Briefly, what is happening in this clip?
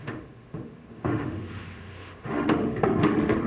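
Metal garage cabinet hardware being handled and fitted on its wall backboard.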